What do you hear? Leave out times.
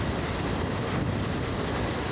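Pakistan Railways passenger train running at speed, heard from a coach window: a steady rumble of wheels on the rails with a clickety-clack of the rail joints.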